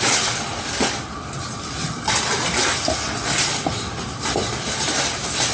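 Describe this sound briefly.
Wooden spoon stirring thick flour porridge in an enamel saucepan: intermittent scraping and swishing against the bottom and sides, with scattered light knocks of the spoon on the pot. The porridge is thickening as it cooks.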